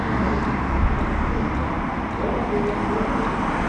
Zelena brána, Pardubice, Česko - Zelena brána
Recorded as part of the graduation work on sound perception.